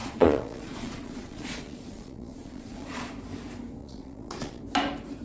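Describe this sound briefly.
A hand-held duster wiping marker writing off a whiteboard in a series of short rubbing swipes, about seven strokes with gaps between them.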